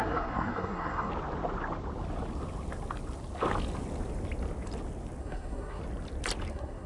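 Sea water splashing and rushing along the hull of a Think Six surfski as it is paddled through choppy open water, with a steady low rumble beneath. A couple of sharper splashes come through about halfway and near the end.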